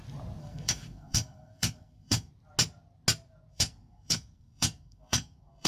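A rusty steel tool knocking about eleven times, two blows a second, against the plastic insulator end cap of a washing-machine motor stator to knock the cap off for rewinding. Each is a sharp knock with a brief ring.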